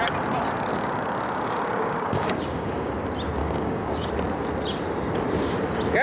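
Steady wind and road noise rushing over the camera's microphone while riding a bicycle, with a few faint clicks and a light knock about two seconds in.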